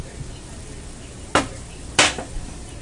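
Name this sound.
knock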